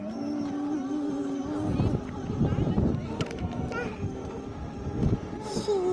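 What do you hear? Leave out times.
Battery-powered children's ride-on toy car driving: its electric motors whir with a steady pitch while the plastic wheels roll and crunch over grass and concrete.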